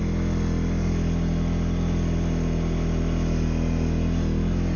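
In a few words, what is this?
ATV engine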